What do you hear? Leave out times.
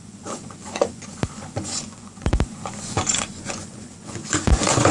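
Cardboard puzzle box being handled and opened by hand.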